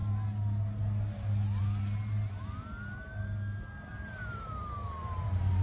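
Emergency vehicle sirens wailing, rising and falling slowly with more than one overlapping, over a steady low hum.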